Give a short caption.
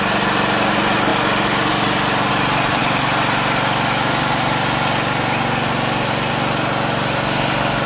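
Riding lawn mower's small engine running steadily under load while it tows a boat on its trailer.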